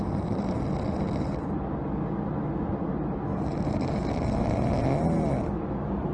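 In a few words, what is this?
dog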